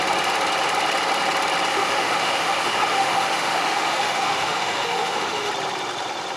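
Bridgeport vertical milling machine running while milling a weld-built-up coupling jaw. Over the last couple of seconds its pitch and level fall as the spindle winds down.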